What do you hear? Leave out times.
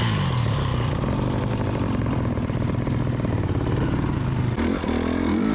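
Enduro dirt bike engine revving.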